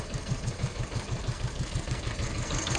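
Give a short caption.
Outrigger fishing boat's engine running steadily under way, with an even pulsing beat.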